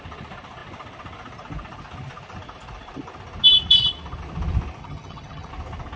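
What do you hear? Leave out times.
Swaraj 855 FE tractor's three-cylinder diesel engine running while the tractor is driven in low gear.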